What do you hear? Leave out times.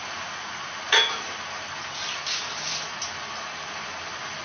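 Chicken frying in a pan with onion, spices and freshly added tomato, a steady sizzle.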